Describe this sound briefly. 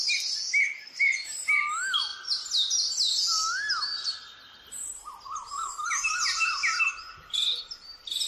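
Several birds chirping and singing: quick high chirps, with rising whistled notes and a trill.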